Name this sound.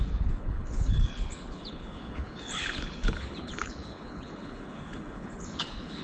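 birds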